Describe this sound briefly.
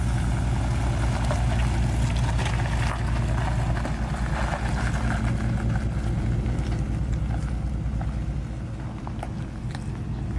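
Lifted pickup truck's engine running as it drives, a loud, steady low-pitched sound.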